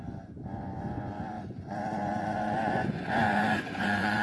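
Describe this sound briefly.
Children's mini bike running.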